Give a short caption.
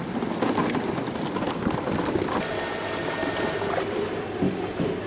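A heavy, steady rush of water, with fish in it, pouring from a fish-transport tank into a trout raceway.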